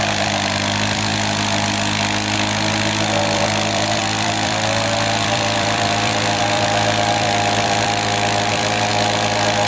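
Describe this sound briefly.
ATV engine held at high revs while its rear tyres spin on pavement in donuts and a burnout.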